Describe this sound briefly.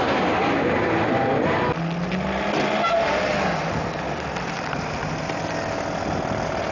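A car engine revving hard through a slalom course.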